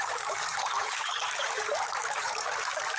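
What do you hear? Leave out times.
Shallow stream running over a pebble bed: a steady rush of water peppered with many small splashes and drips.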